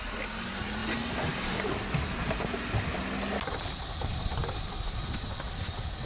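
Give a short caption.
Water rushing and splashing around a Maruti Suzuki Alto hatchback driving through a shallow, stony river ford, with the car's engine running.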